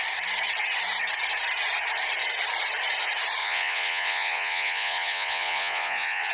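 Steady rushing noise of a ride in a moving open-sided vehicle, wind and road noise with no break or change.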